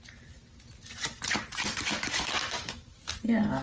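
Tarot deck being shuffled by hand: a quick run of crisp card clicks lasting about two seconds, starting a second in.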